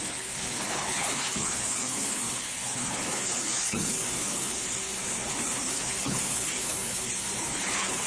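Carpet-cleaning extraction machine's vacuum running steadily through its hose, with a low hum under the noise. A few short knocks cut in, the loudest about three and a half and six seconds in.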